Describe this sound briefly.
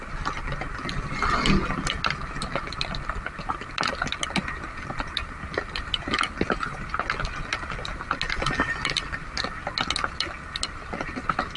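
Raindrops ticking irregularly on the camera and the scooter's windscreen during a ride in the rain, many sharp single taps over a faint steady rushing.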